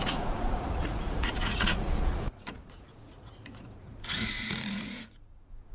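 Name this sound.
power drill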